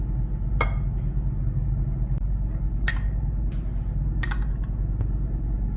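Three sharp clinks of a spoon and glass bowl, the second one loudest, over a steady low hum.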